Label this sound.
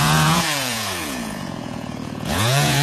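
chainsaw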